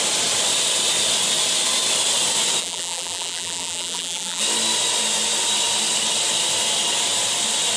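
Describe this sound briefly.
Parrot AR.Drone 1.0 quadcopter's four electric motors and propellers whining steadily in flight, the pitch wavering slightly as it manoeuvres.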